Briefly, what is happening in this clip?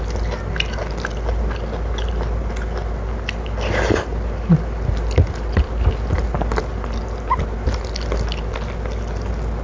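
Close-miked chewing and biting of mutton curry and rice: a steady run of small crunches and mouth clicks, with a few sharper, louder bites along the way.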